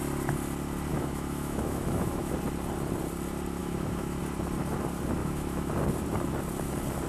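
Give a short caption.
ATV engine running steadily while riding.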